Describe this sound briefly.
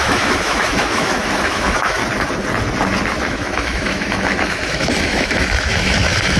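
Bicycle tyres rolling over a gravel trail: a steady crunching hiss with scattered sharp pops and clicks of stones.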